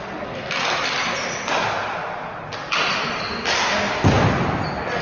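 Ball hockey play echoing in an indoor arena: sticks and the ball knocking against each other and the boards, about five sharp hits over a few seconds, with the heaviest, deepest thud about three and a half seconds in.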